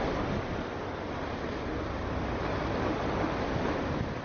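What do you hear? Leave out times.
Wind buffeting the microphone aboard a moving Mersey ferry, with gusty low rumbles that come and go over a steady rush of wind and water.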